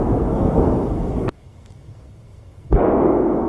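Fireworks: the rumble of shell bursts cuts off abruptly about one and a half seconds in, and after a short lull a single loud bang about three seconds in is followed by a long fading rumble.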